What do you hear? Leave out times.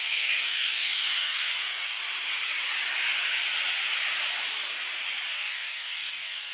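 Soybeans streaming down the galvanized sheet-metal chutes of a spiral seed separator as they are graded.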